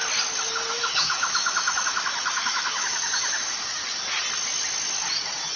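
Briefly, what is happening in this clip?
Outdoor nature ambience: a steady high-pitched insect drone.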